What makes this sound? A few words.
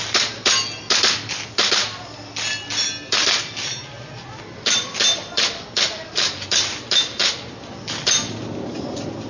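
pistol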